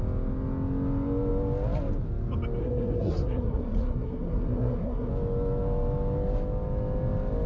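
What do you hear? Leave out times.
BMW M2 Competition's twin-turbo straight-six pulling in fifth gear, heard from inside the cabin.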